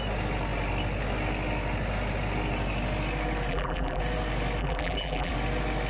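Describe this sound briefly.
Farm tractor engine running steadily at an even speed, heard close up from the machine itself.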